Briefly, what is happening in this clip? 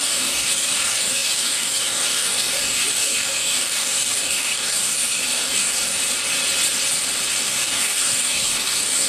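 Steam road locomotive 726 standing with steam up, its boiler letting off a steady, high-pitched hiss of steam.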